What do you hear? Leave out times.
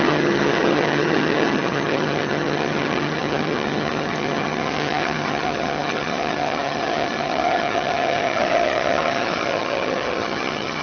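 Nagano Electric Railway 8500-series electric train heard from inside the car in a tunnel, braking into a station.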